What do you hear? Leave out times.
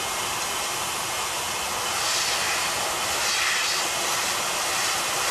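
Hit Zone air tee's blower running with a steady airy hiss as it floats a baseball.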